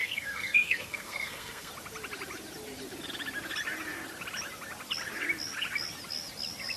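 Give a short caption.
Small birds chirping over outdoor background.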